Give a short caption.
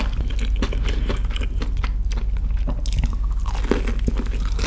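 Close-miked bites and chewing of a crispy BBQ Golden Olive fried chicken drumstick: irregular crunching of the fried crust throughout, with a few louder crunches.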